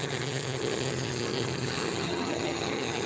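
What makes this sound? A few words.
tractor engine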